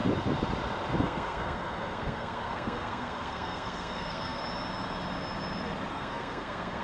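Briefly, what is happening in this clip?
Distant fire trucks' diesel engines running with a steady low rumble.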